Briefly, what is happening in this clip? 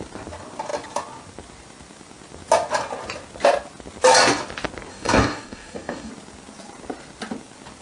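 Kitchen utensils and dishes being handled: scattered clinks, taps and knocks.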